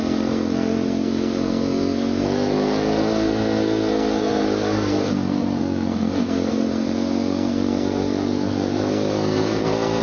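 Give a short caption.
125cc dirt bike engine under way, revving up and dropping back as it shifts through the gears several times.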